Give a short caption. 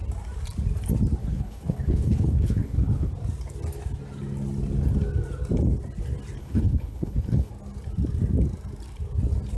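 Low, uneven rumble of wind buffeting the phone microphone while a bicycle is ridden along a paved path, rising and falling in gusts.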